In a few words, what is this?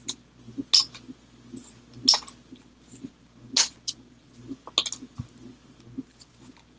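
paper flowers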